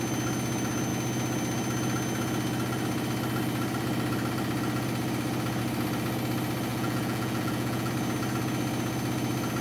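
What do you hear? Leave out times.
Candy front-loading washing machine on its 1600 rpm final spin, the drum turning at a steady high speed with an even, unchanging hum and drone.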